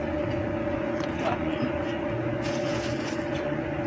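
Steady hum of machinery running in a woodworking workshop, a constant drone holding two even tones, with faint crinkles of a plastic bag as flatbread is handled.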